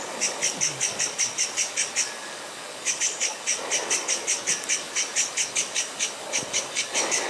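A repeated high chirp from a wild creature, about five chirps a second, pausing briefly about two seconds in and then going on.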